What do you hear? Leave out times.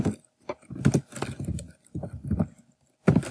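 Typing on a computer keyboard: irregular runs of key clicks and thuds with short pauses between them.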